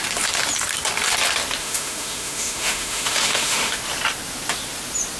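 Clear plastic parts bag holding replacement drone propellers crinkling and rustling as it is handled: a quick run of crackles in the first second or so, then scattered small rustles.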